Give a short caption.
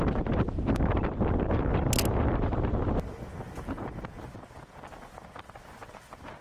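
Strong wind rushing over the microphone on the deck of a tour boat under way, over the rumble of the boat and the water.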